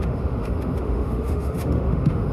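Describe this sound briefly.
A kitchen knife peeling and cutting a green mango, giving soft scraping and small ticks against a steady background noise.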